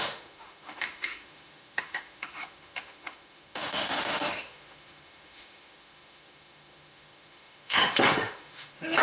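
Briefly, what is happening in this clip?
Small hammer tapping a flathead chisel, metal on metal, in about six quick runs of rapid light strikes with a few lighter scattered taps between, driving a snap ring around its groove on an air pump's clutch hub to make sure it is fully seated.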